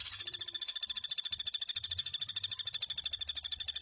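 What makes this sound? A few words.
woodpecker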